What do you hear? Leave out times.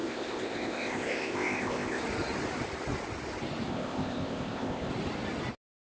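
Steady rush of white water from the Oum Er-Rbia river's rapids and small cascades.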